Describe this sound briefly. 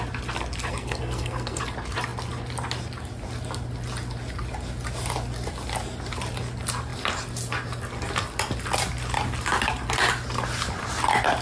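Two Rottweiler puppies chewing duck feet.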